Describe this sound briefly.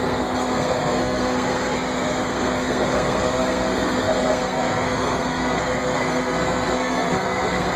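Crane engine running steadily while it lowers a precast concrete wall panel, a machine drone with a whine that slowly wavers in pitch. The sound drops a little in level late on.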